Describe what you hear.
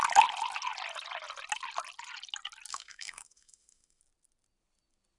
Water running, or being poured into a mug
aqua, bottle, filling, fluid, Liquid, pour, pouring, splash, stream, trickle, water